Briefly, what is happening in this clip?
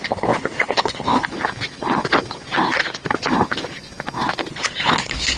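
Two stacked sheets of paper being folded back and forth into an accordion fan: a long run of irregular, crisp crackles as each fold is creased and pressed down.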